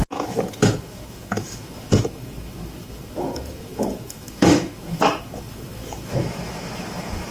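Handling of a steel drill bit in a hard plastic tool case: a few light taps and clicks, then two louder sharp clicks close together about halfway through.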